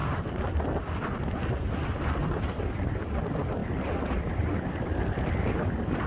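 Large waterfall: a loud, steady rush of falling water, with wind buffeting the microphone.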